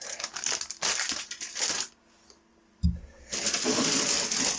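Clear plastic bags of plastic model-kit runners crinkling as they are handled. About three seconds in there is a short pause and then a soft thump, followed by more crinkling.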